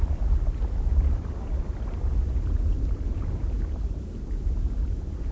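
Strong wind blowing steadily, with a deep low rumble that swells and eases a little, like gusts buffeting the microphone.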